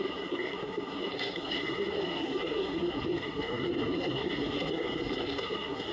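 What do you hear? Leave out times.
Elephants bathing in a waterhole: water sloshing and splashing as they wade and roll, over a steady hum.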